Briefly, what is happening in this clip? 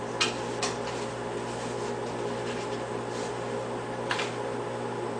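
A steady mechanical hum with a few fixed tones.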